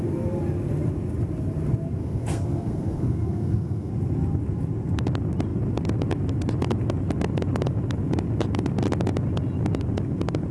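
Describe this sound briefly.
Boeing 777-200's jet engines and airframe heard from inside the cabin as a loud, steady rumble during the takeoff roll.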